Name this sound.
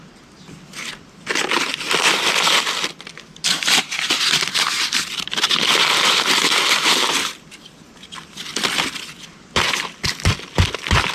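paper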